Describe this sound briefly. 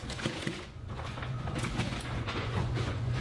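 Crinkling and rustling of packaging and cardboard as disposable litter boxes are lifted out of a shipping carton and stacked, with many small crackles and light knocks.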